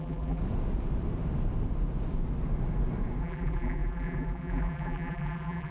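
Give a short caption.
Honda Civic Type R (FK8)'s turbocharged 2.0-litre four-cylinder pulling hard on track, heard from inside the cabin. The engine note rises and falls with throttle and gear changes.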